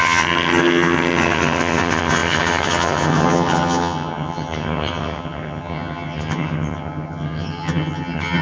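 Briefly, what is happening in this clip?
A basketball bouncing on a hardwood court.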